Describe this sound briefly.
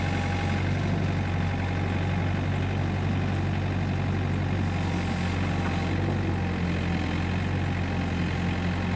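Komatsu PC40MR-8 mini excavator's diesel engine running steadily while the boom and arm are worked hydraulically.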